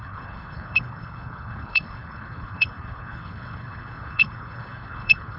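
Short high-pitched beeps, about one a second and unevenly spaced, over a steady low hum and hiss.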